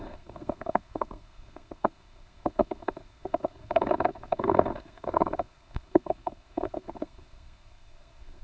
Vyžuonos, Lithuania, lonely reed
Vtzuonos botanical reserve. Lonely dried reed recorded with a pair of contact mics
Utenos apskritis, Lietuva, 10 April